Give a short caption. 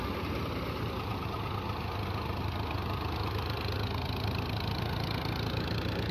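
Fiat 480 tractor's three-cylinder diesel engine running steadily under load, powering a wheat thresher through its PTO shaft, mixed with the thresher's own steady whir and rattle.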